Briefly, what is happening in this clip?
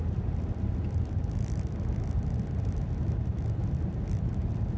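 Car engine and tyres heard from inside the cabin while driving on a snow-covered road.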